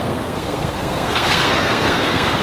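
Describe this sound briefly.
Ocean waves washing onto a sandy shore.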